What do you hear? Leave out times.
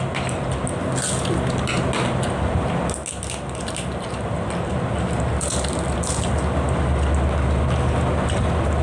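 Close-miked eating sounds: wet chewing, lip smacks and sharp mouth clicks scattered irregularly as fish head curry is eaten by hand, over a steady low hum.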